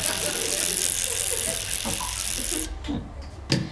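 Electric toothbrush buzzing and rattling against teeth, stopping abruptly about three-quarters of the way through, followed by a single sharp knock.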